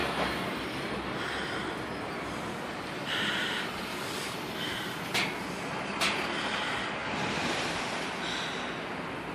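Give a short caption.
Loud, dense vehicle and transit noise.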